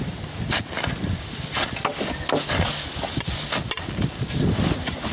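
A shovel chopping and scraping into earth and grass roots while a post hole is dug out: irregular sharp scrapes and knocks, about one or two a second.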